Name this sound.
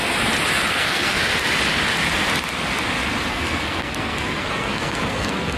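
jet engine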